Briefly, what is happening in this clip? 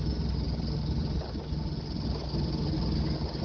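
Boat engine running under way, a steady low rumble, with wind and water noise.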